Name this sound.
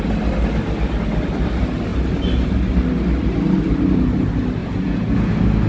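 engine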